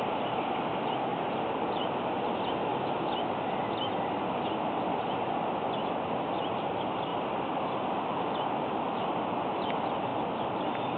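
Steady outdoor background noise with short, faint bird chirps scattered through it, about one a second.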